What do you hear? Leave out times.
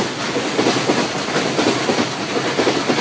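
Container freight train hauled by an EF65 electric locomotive approaching and running past.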